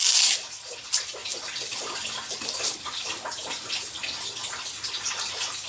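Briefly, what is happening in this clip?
Close-up mouth sounds of eating with the hands: chewing and lip smacks.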